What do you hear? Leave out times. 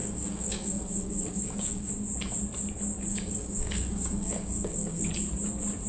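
A cricket chirping steadily in a high, evenly pulsing trill, over soft wet clicks of rice being mixed by hand and chewed.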